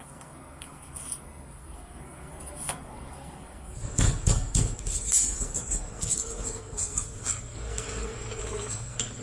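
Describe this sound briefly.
Pestle crushing unpeeled garlic in a stone mortar for sambal. A few light clinks come first.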